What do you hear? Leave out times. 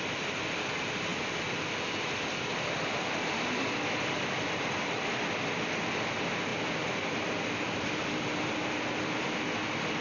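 Comber waste collection system in a spinning mill: a loud, steady rush of suction air through the ducting.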